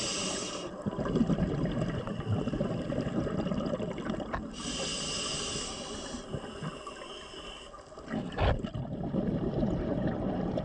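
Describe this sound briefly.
Scuba diver breathing through a regulator underwater.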